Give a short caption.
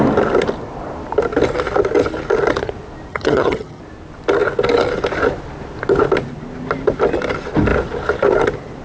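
Wooden spoon stirring milk briskly in a metal bowl, scraping and knocking against the metal in quick repeated strokes, with a few brief pauses.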